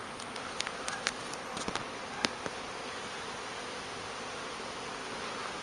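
Honeybee swarm buzzing as the cluster breaks loose and the bees take to the air: a steady, even hum, with a few faint clicks in the first couple of seconds.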